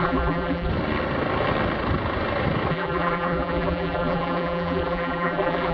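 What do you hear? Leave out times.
Helicopter flying close by.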